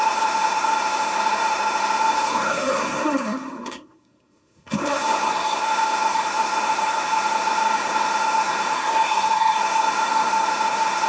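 Motor of the grinder driving an end-mill sharpening wheel: a steady high whine. About two seconds in it winds down, falling in pitch to quiet. A second or so later there is a click and it comes straight back up to speed, whining steadily again.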